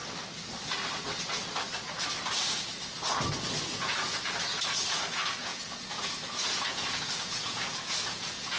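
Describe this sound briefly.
Kegel Pin Shine bowling-pin cleaning machine running steadily, with irregular knocks and scrubbing as bowling pins are worked in its sudsy tub.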